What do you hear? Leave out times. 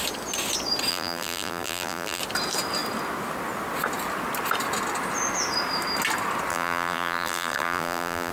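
Potatoes being peeled with a hand peeler over a wooden chopping board.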